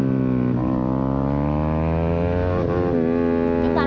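A 150cc racing motorcycle's single-cylinder engine at racing revs, heard up close. Its pitch falls through the corner, then climbs again as the bike accelerates from about a second in, with another change in pitch near three seconds.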